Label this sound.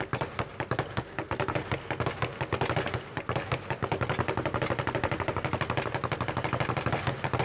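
speed bag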